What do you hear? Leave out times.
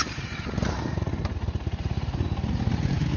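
Motorcycle engine idling steadily, heard near its chrome exhaust silencer, a fast even run of exhaust pulses.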